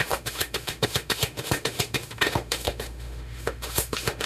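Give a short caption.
A deck of tarot cards being shuffled by hand.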